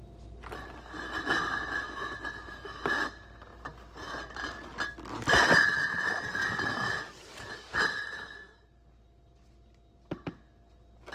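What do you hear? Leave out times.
Cardboard cases of bottled beer being handled and stacked, the glass bottles clinking and jostling inside the cartons as the cardboard scrapes. The handling comes in two spells, with a short lull and a single sharp knock between them.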